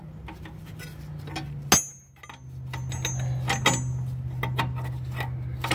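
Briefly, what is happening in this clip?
Metal clinks, taps and knocks of a turbo oil return tube and its fittings being handled and pushed into place.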